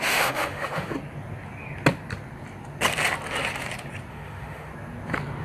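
Tissue paper in a shoebox crinkling and rustling as it is handled, in two bursts, one at the start and one about two and a half seconds in, with a sharp click between them and another near the end.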